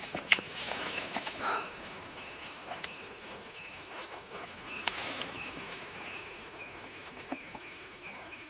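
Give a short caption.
Steady high-pitched insect drone.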